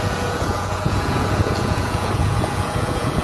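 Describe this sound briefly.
Kubota DC-70 crawler combine harvester's diesel engine running steadily as the machine drives along on its tracks.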